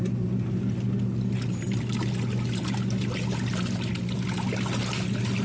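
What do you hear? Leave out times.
Twin-tub washing machine on its wash cycle: the pulsator motor hums while churning T-shirts in soapy water, with sloshing and splashing.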